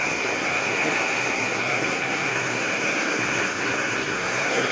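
Gas blowtorch burning with a steady hiss, its flame heating the head of a vintage tractor's hot-bulb engine until it glows red, the preheating needed before the engine can be started.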